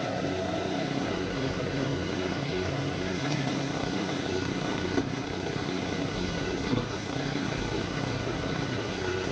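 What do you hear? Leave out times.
Small gas engine of a hydraulic log splitter running steadily while firewood rounds are split.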